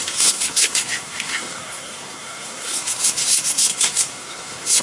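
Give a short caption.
Bunch of fresh garlic chives being handled, rustling and crackling as the stems are gathered, laid down and pressed onto a wooden cutting board. The sound comes in three short clusters of sharp rustles and taps.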